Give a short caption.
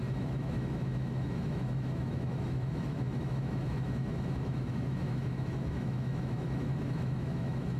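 ATR 42-600 turboprop airliner taxiing, heard from inside the cabin: its Pratt & Whitney PW127 engines and propellers at taxi power give a steady low drone with a faint, thin high whine over it.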